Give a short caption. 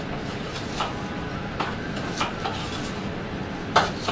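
Knife clicking and knocking against a cutting board as apples are sliced: scattered irregular taps.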